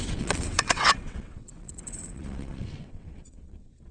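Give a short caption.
Wind buffeting the microphone of a tandem paraglider coming in low to land, with crackling flaps of gear and harness.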